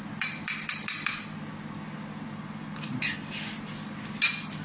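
Five quick, ringing clinks of hard kitchenware knocked together, all within about a second, followed by a few softer scrapes and a knock near the end.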